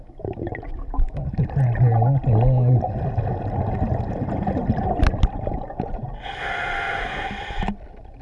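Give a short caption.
Underwater breathing of a diver on a regulator.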